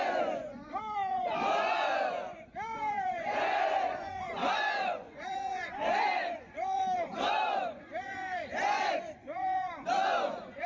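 A large group of trainees shouting in unison to the cadence of a push-up drill: short loud calls about once a second, each rising and falling in pitch.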